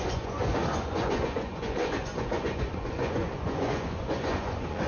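Indian Railways passenger train on the move, heard from the coach: a loud, steady rumble and rattle of the wheels running over the track.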